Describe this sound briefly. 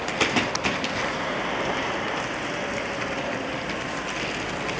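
Steady outdoor hiss of a wet winter night street.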